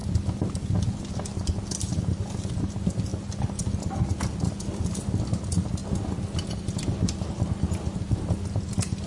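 Wood fire burning in a fireplace, crackling with irregular sharp pops and snaps over a low, steady rumble of flames.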